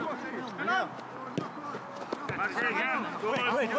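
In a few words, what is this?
football kick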